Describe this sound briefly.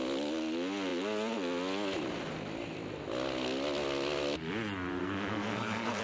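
Honda motocross bike engine, heard from the rider's helmet camera, revving up and falling back again and again as it accelerates, shifts and backs off through the corners and straights of a dirt track.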